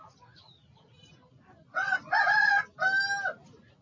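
A loud animal call in three joined parts, starting about two seconds in and lasting about a second and a half.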